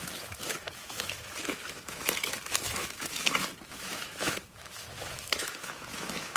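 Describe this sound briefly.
Crunchy slime being squeezed and poked by hand, crackling with a dense stream of sharp little clicks and crinkles.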